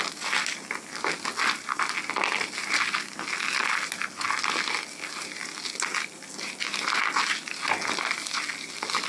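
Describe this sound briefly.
Soaked glitter soap bar being crushed and squished into foam between bare hands, giving a dense run of small crackles.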